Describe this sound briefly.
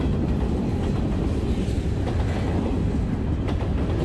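Long Norfolk Southern manifest freight train passing close by: a steady, loud rumble of covered hoppers and tank cars rolling on the rails.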